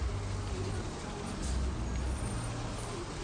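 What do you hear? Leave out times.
Street traffic: car and bus engines running close by, with a low uneven rumble throughout and a couple of brief hisses.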